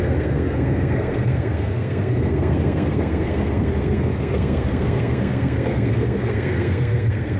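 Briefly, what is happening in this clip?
A speedboat's 75-horsepower outboard motor running steadily under way, a low even drone.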